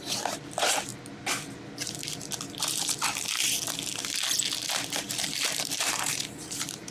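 A cardboard hockey card box being torn open, then the foil card pack inside crinkling and tearing as it is pulled open by hand: irregular sharp crackles, busiest in the middle.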